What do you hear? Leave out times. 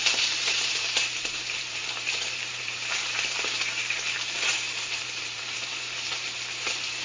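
Steady crackling hiss with frequent small pops that swell louder a few times, over a faint steady low hum.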